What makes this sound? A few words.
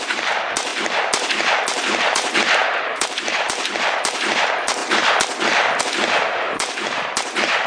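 rifle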